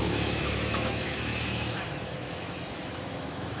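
A motor vehicle engine running with a steady low hum that fades about halfway through.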